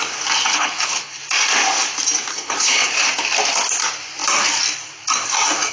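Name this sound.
spoon and pan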